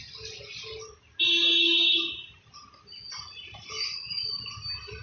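Water pouring from a jug into a bowl of flour and hands mixing it into batter. About a second in, a loud, steady horn-like tone cuts in for under a second.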